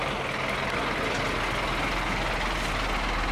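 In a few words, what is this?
fire engine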